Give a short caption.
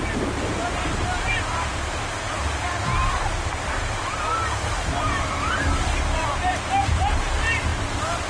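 Whitewater rapids rushing steadily around an inflatable raft, with a low rumble throughout, while the rafters shout and whoop at intervals.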